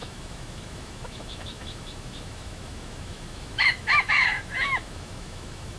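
A red junglefowl (wild chicken) rooster crows once about three and a half seconds in: a short crow of four quick notes lasting about a second, the last note bending down. A few faint high ticks come before it.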